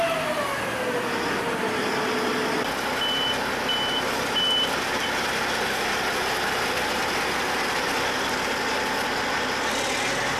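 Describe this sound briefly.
Rotary snow-removal truck's engine and spinning auger/blower running down in pitch.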